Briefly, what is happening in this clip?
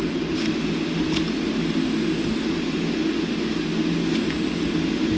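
Steady low background hum of room tone, with a few faint clicks.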